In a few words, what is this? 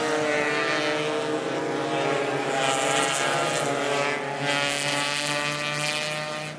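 motorcycle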